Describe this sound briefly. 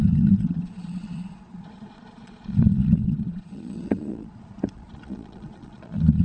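A scuba diver breathing through a regulator underwater.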